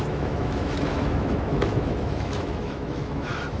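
A low, steady rumble from the film's soundtrack, with a faint click about two seconds in.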